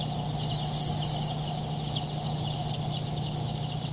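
Baby chicks peeping: short, high, falling chirps about two a second, over a steady low hum.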